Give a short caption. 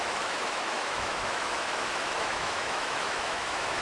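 Steady, even rush of running water with no distinct events.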